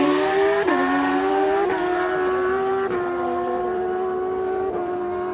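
Naturally aspirated inline-four engine of a Suzuki GSX-R1000 Real Street drag bike at full throttle on a drag-strip pass. It shifts up four times, each shift a sudden drop in pitch before it rises again, with the shifts coming further apart, and it fades as the bike pulls away.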